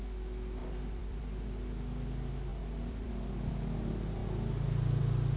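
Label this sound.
vehicle engine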